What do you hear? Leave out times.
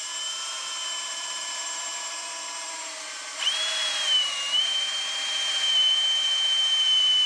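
Cordless drill boring holes through wooden support boards.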